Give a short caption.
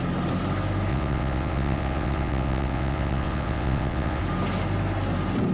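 Komatsu PC50UU mini excavator's diesel engine running steadily under load, with a steady high whine over the engine note, as the machine crawls up truck loading ramps.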